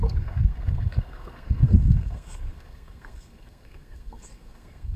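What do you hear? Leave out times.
Water lapping and trickling against the hull of a wooden Mirror sailing dinghy under way, with scattered small ticks.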